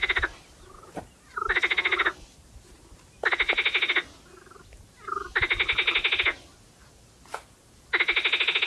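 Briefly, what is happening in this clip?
Frogs croaking.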